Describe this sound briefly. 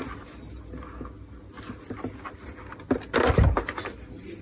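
Small clicks and rustling as wires and spade connectors are handled inside a vacuum cleaner's plastic motor housing.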